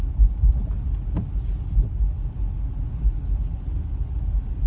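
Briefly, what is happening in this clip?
Car cabin noise while driving on a wet road in heavy rain: a steady low rumble of the car's engine and tyres, with a few faint clicks now and then.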